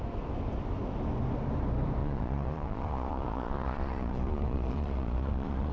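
A car driving on a city road: a steady low engine and road rumble with tyre hiss. About three and a half seconds in, the hiss swells up and falls away again.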